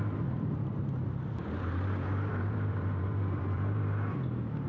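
Small motorcycle engine running steadily under way, with wind rushing over the microphone; the engine note shifts about four seconds in.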